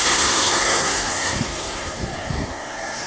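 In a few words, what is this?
motorcycle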